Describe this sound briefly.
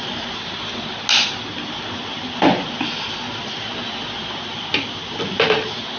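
A spoon clinking against a dish.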